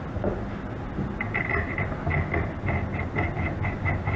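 Metal retaining collar being threaded by hand onto the lathe's headstock spindle: one knock about half a second in, then from about a second and a half in a quick, irregular run of small metallic clicks and squeaky chirps as the collar turns on the thread.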